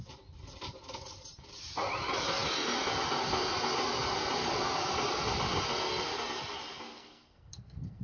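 Abrasive cut-off chop saw cutting through a bundle of steel rebar: a loud, harsh grinding starts sharply about one and a half seconds in, holds steady for about five seconds, then dies away as the cut finishes.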